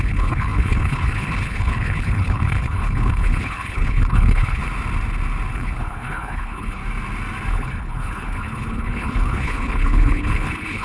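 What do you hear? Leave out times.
BMW 135i's turbocharged 3.0-litre straight-six pulling hard at speed on a racetrack, heard from inside the car over heavy wind and road noise.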